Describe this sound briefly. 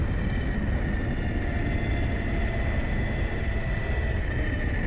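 Arrma Kraton 6S RC car's brushless electric motor and drivetrain whining at speed over a steady rumble of tyres on the road, heard from a camera mounted on the car.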